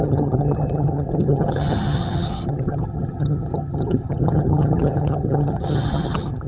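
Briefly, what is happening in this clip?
Scuba diver breathing through a regulator underwater.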